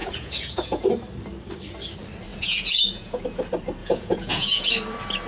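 Lovebirds giving shrill chirps and squawks, loudest about three seconds in and again near five seconds, with quieter, lower chattering calls between.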